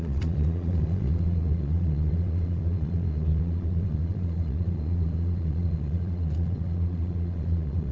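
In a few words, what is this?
jet engine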